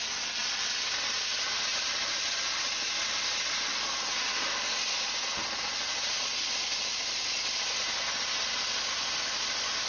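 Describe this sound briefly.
Dry-ice (CO2) blasting gun spraying a steady, loud hiss of compressed air and ice.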